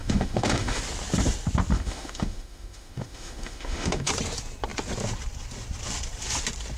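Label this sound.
handling noise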